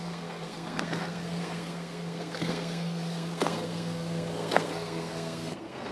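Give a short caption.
Outboard motor of a center-console boat running at speed, a steady hum over the wash of water and wind, with a couple of sharp knocks.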